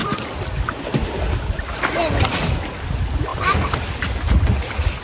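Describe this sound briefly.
Wind rumbling on the microphone, with scattered knocks as tilapia are handled from a wooden canoe into a plastic basket, and faint voices in the background.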